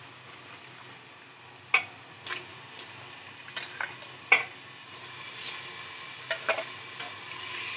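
Raw mutton pieces tipped into hot fried masala in a pressure cooker, a spatula clacking and scraping against the pot several times, with a frying sizzle that grows louder from about halfway through as the meat hits the hot oil.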